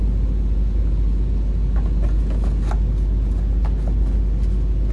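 Steady low drone and rumble of running air-handling machinery, with a few faint scattered ticks about two to four seconds in.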